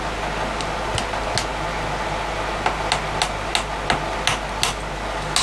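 Light hammer taps driving glued wooden wedges into the slotted ends of wedged tenons. A few scattered taps come first, then a steady run of about three taps a second through the second half.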